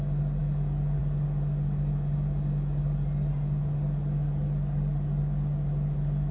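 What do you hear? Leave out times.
A steady low hum with a deeper rumble beneath it, unchanging in pitch and level.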